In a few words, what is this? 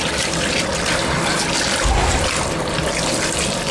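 frying meat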